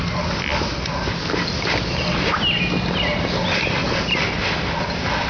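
English Setter puppy moving about and sniffing, with scattered clicks and taps. A few short high squeaks that fall in pitch come in the middle.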